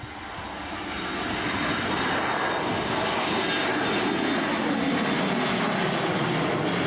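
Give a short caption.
Boeing 737-400's CFM56 turbofan engines at take-off power as the jet climbs out past and over the listener.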